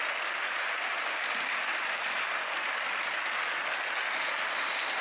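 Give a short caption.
Steady low hiss of background noise with no distinct event.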